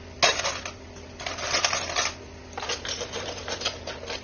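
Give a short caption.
Chunks of karang jahe coral rubble filter media being picked by hand out of a glass top-filter chamber, clattering against each other and the glass in repeated bursts. A steady low hum runs underneath.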